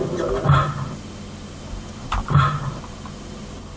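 Two sharp, loud hits about two seconds apart, each trailing a brief low tone, over a faint background.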